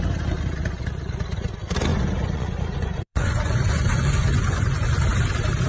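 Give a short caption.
Harley-Davidson Shovelhead V-twin motorcycle kick-started.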